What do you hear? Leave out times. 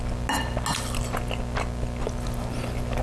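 A wooden spoon scraping and tapping on a plate as kimchi fried rice is scooped up, with close-miked chewing in between.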